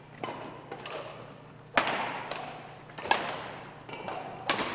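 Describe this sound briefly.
Badminton rackets striking a shuttlecock in a rally.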